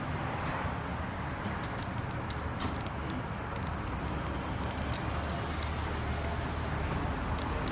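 Steady low background rumble of vehicles, with a few faint clicks.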